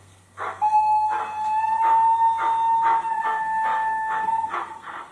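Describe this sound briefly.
Model steam locomotive sound.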